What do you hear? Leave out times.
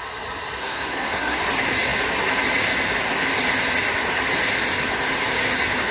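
PKP Intercity ED250 Pendolino electric high-speed train passing at speed without stopping.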